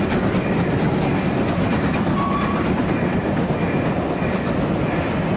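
Train rolling past, wheels clattering rhythmically over the rail joints under a steady rumble, with a brief high tone about two and a half seconds in.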